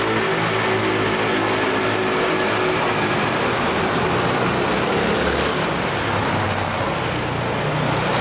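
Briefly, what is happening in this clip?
Trieste–Opicina tram rolling slowly along its rails and drawing up behind a waiting funicular push car.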